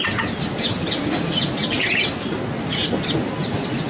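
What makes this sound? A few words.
parakeet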